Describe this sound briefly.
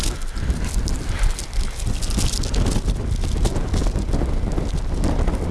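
Strong wind buffeting a chest-clipped lapel microphone, a heavy steady rumble, with the wearer's hard breathing picked up close to the mic.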